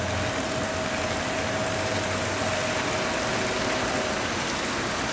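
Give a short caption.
Model trains running on layout track: a steady rolling hiss of wheels on rails with a thin motor whine.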